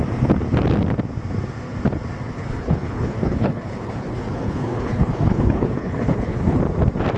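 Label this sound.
ship wind noise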